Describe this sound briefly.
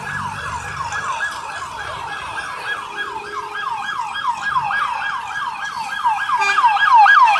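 Police car siren on a rapid yelp.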